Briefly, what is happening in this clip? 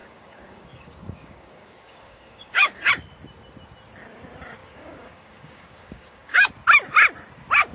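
A dog barking.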